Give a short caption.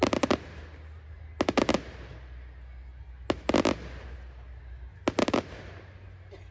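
Aerial fireworks bursting overhead.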